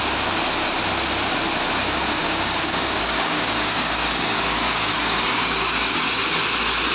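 Waterfall rushing over a weir and down a rocky cascade: a steady, even rush of water.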